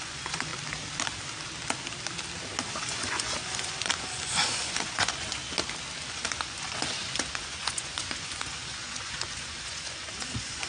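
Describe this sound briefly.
Water drops tapping irregularly on a clear plastic umbrella, scattered sharp ticks over a faint steady hiss of light rain.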